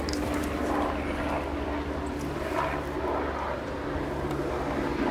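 A steady engine drone: a low hum with a few held tones above it, barely changing.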